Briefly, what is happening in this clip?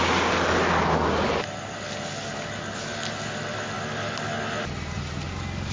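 A motor vehicle's engine running on a street.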